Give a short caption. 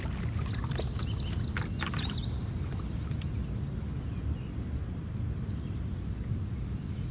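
Lakeshore ambience.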